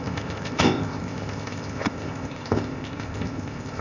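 A long spoon stirring thick chicken curry gravy in a steel pot: wet stirring sounds, with a few sharp knocks of the spoon against the pot, the loudest about half a second in.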